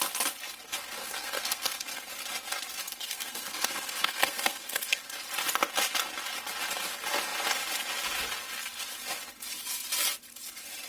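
Plastic bubble wrap crinkling and crackling as it is pulled open and unwrapped by hand, a dense run of small crackles with a brief lull about nine seconds in.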